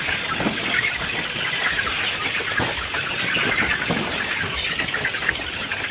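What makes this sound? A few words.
chicks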